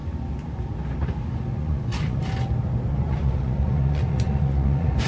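Rustling as clothing is handled and folded, in two short bursts about two seconds in and near the end, over a steady low rumble.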